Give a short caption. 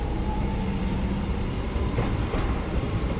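Japanese-built electric commuter train moving along the platform.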